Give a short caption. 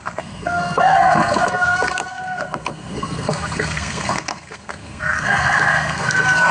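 Water running and splashing around a pipe setup in mud, with a few sharp knocks.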